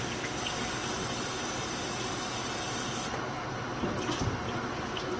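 Kitchen tap running into the sink while rice is rinsed by hand, shut off about three seconds in, followed by a few light knocks at the sink.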